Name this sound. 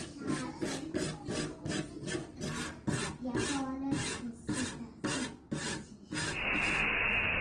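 wire brush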